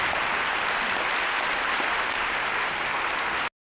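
Audience applauding steadily, cut off suddenly near the end.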